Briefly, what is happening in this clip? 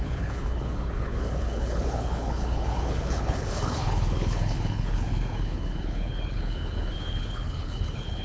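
Road traffic noise: a steady rumble of cars and motorcycles passing on a rough construction road, with a faint, thin, high beeping tone that steps up and down in pitch.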